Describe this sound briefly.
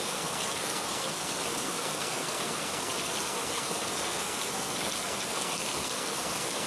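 Continuous rain falling steadily: an even hiss made of countless fine drop ticks, unchanging throughout.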